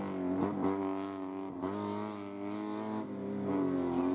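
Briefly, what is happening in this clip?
Fiat 500-bodied slalom race car's engine revving hard, its pitch climbing and dropping again and again as the car accelerates, shifts and lifts off through the course.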